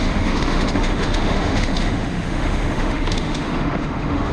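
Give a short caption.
Wind rushing over the microphone during a fast mountain-bike descent, with a constant rattle and many sharp knocks from the bike going over rough trail.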